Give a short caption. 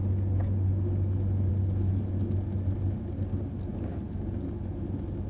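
Potter's wheel turning with a steady low rumble while wet clay is pressed and shaped by hand on it, with a couple of faint clicks.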